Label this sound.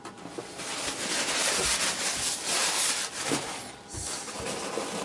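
tissue paper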